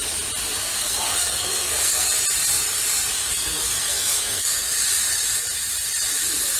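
SP 1000 portable steam washer jetting high-pressure steam from its nozzle onto an oily metal part, a loud steady hiss. The hiss cuts off suddenly near the end.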